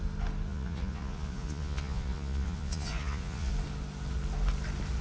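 Bhajia (gram-flour fritters) sizzling as they deep-fry in hot oil in a metal wok. A perforated slotted spoon scrapes and knocks against the pan several times.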